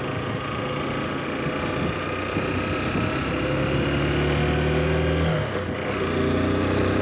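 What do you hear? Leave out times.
Motorcycle engine under way, pulling up in pitch through the gears with a sharp drop at each of three shifts.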